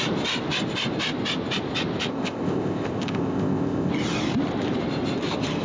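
A razor clam gun is worked down into wet beach sand with a fast run of rhythmic scraping strokes, about four or five a second, lasting a couple of seconds. A little after four seconds in there is a single short wet pop as the tube is pulled up with its core of sand. A steady rushing noise runs underneath throughout.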